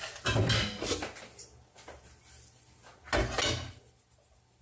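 A spoon scraping and knocking against a nonstick wok as fried rice is stirred and scooped out. There is a cluster of scrapes in the first second and a louder knock and scrape about three and a half seconds in.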